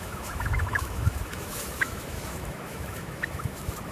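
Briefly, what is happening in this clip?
A flock of heritage turkeys calling, with many short scattered calls overlapping.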